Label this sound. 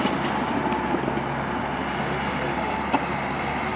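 skateboard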